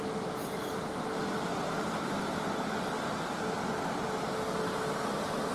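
South Western Railway Class 450 Desiro electric multiple unit running into the platform close by: a steady rush of wheel and running noise as the carriages roll past.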